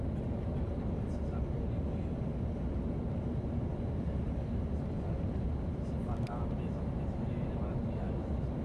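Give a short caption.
Steady engine and road noise inside a moving coach bus, a low, even rumble with no change in pace.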